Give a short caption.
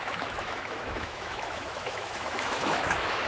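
Small bay waves lapping and washing against the shore as a steady rush of water.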